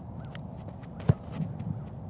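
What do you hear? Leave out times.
Placekicker's foot striking an American football off a kicking holder.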